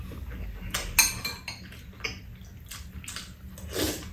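Metal spoons and chopsticks clinking and scraping against bowls and a frying pan while people eat: a few scattered clicks, the sharpest about half a second in.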